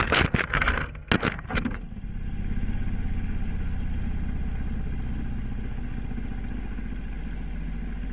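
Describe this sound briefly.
Traxxas Stampede RC truck running fast over a gravelly road.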